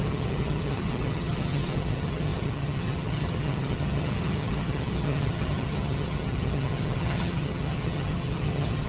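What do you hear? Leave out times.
Diesel bus running at highway speed, heard from the driver's cab: a steady, heavy engine drone mixed with road noise and the odd cabin rattle.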